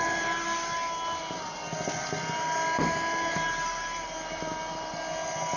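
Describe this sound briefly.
Handheld cordless window vacuum running with a steady, high motor whine as its squeegee head is drawn over a glass board, with a few sharp knocks of the head against the glass.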